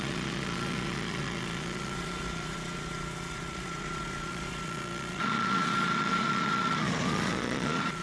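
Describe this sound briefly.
Champion 12,000 W generator's V-twin engine running steadily.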